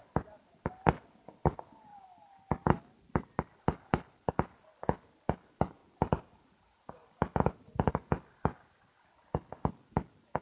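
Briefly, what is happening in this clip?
Fireworks going off.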